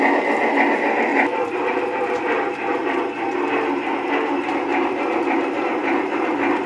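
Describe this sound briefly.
Model trains running on the track: a steady whir of the small electric motors and gears, with the wheels rattling along the rails.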